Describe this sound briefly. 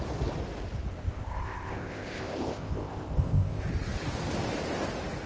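Small waves breaking and washing up a shelly beach.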